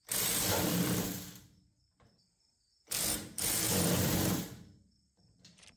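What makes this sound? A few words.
cordless ratchet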